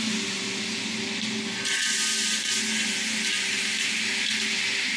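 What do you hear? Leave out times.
Glass milling and grinding machine working under coolant water: a steady machine hum with hissing spray.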